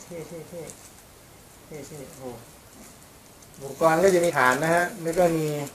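A man's voice, quiet and brief at first, then louder and steady from about four seconds in.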